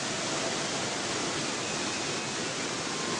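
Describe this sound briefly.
Waterfall rushing steadily, falling water pouring without a break.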